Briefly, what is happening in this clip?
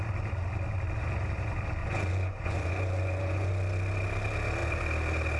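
Onboard sound of a Florida Spec Modified (sling shot) race car's engine running hard on a dirt oval, loud and steady.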